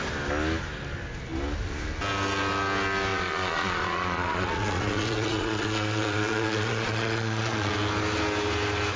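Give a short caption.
Several vintage racing snowmobiles' two-stroke engines running hard at high revs as the sleds race past together.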